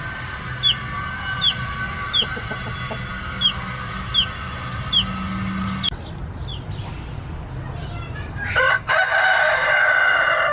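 Thai gamecock rooster crowing once, about eight and a half seconds in: a loud crow of about two and a half seconds that drops in pitch at the end. Before it comes a run of short, high, falling chirps, a little under one a second.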